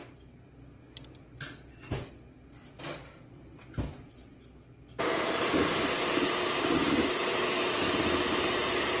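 A Kenwood electric hand mixer switches on about four and a half seconds in and runs steadily, its beaters whisking eggs, sugar and vanilla in a bowl. Before that there are a few light clicks and knocks.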